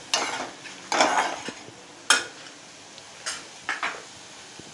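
Steel ladle stirring mushrooms in a metal kadai: a couple of scrapes across the pan, then a few sharp clinks of metal on metal.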